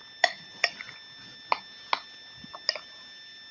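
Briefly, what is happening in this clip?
A utensil knocking against a mixing bowl while a salmon cake mixture is stirred: about eight sharp clicks at uneven spacing.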